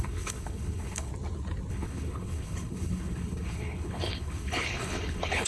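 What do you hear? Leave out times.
Plastic packaging being handled in a car: a few sharp clicks and light crinkling.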